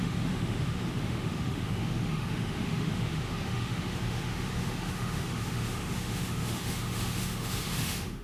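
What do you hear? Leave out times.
Water Wizard 2.0 automatic car wash spraying clear coat protectant over a van, heard from inside the cabin: a loud, steady rush of water against the body over a low pump hum.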